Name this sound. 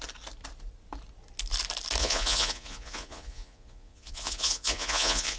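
card pack wrapper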